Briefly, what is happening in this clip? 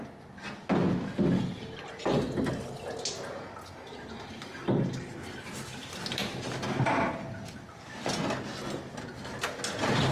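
Irregular metallic clunks, knocks and scrapes of a 1957 Chevy's old radiator being worked loose and lifted up out of the engine bay, bumping against the surrounding sheet metal.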